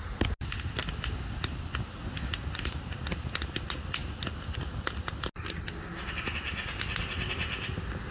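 Small stick fire crackling as the kindling catches, with irregular sharp snaps and pops.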